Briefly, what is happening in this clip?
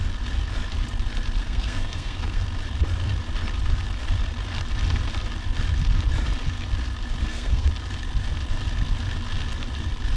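Wind buffeting a mountain bike's camera microphone as a deep, constant rumble, over the crackle of knobby tyres rolling on a dusty dirt track.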